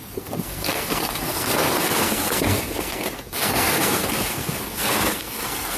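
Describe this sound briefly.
Plastic bags rustling and crinkling as they are handled and pushed aside, in irregular bursts.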